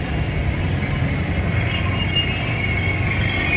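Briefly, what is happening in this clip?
Outdoor ambience.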